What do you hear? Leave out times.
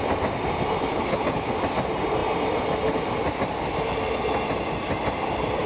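Train cars rolling past on the rails, wheels clattering steadily.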